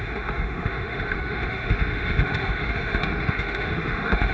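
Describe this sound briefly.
Lionel electric toy trains running on three-rail O-gauge track: a steady motor whir with rapid clicking and clattering of wheels over the rails.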